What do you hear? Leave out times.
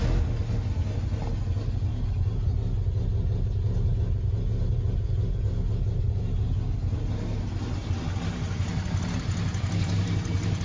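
1951 Bentley's inlet-over-exhaust straight-six engine on a cold start.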